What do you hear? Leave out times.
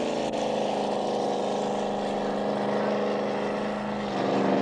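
Supercharged V8 engine of a ski race boat running.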